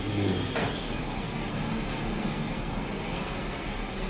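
Steady low mechanical rumble of workshop background noise, with a single sharp knock about a second in.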